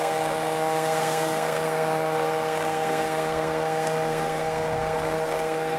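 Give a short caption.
Outboard motor on a small river boat running steadily at high throttle, an even engine drone that holds its pitch throughout.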